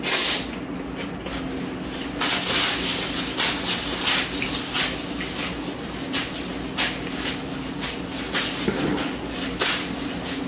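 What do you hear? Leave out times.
A man chewing a mouthful of burger, with quiet mouth noises and short sniffs and breaths through the nose.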